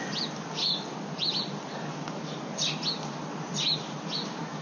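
Small birds chirping: short, high chirps, often two close together, about once a second, over faint steady background noise.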